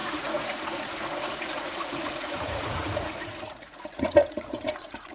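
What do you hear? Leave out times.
Toilet flushing.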